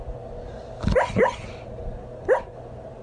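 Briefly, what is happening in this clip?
A sleeping dog dream-barking.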